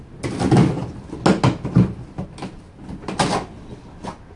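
Small scissors slitting the packing tape on a cardboard monitor box, with the cardboard scraping and rustling under the hands: a string of short, irregular scratchy rips and scrapes.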